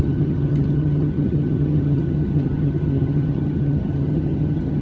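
Cabin noise of a Boeing 737-700 airliner in flight, heard from a window seat over the wing: a steady low roar of the engines and airflow, with a faint steady high tone above it.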